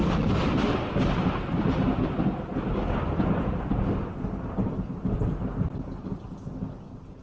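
Thunderclap with a long rolling rumble. It is loudest in the first moment and dies away over several seconds.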